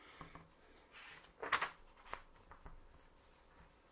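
Pages of a hardcover picture book being handled and turned: soft paper rustling with one sharp papery snap a little under two seconds in.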